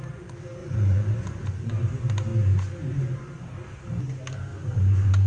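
A few sharp small clicks of a screwdriver and screws on a laptop's plastic bottom case, over a low wavering hum.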